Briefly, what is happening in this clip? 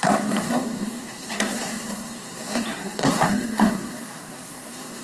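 Sliced onions scraped off a cutting board into a saucepan: a series of short scrapes and knocks against the pan.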